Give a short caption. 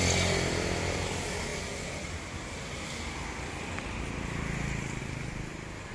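Road traffic passing.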